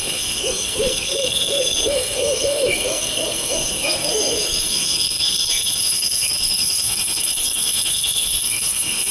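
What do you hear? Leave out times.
A night chorus of insects, high-pitched chirps and buzzes repeating in several overlapping rhythms, swelling and dropping in loudness several times.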